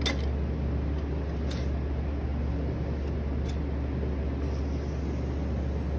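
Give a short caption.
Electric pottery wheel running with a steady low hum while a wooden tool works the base of a thrown clay vase, with three faint clicks.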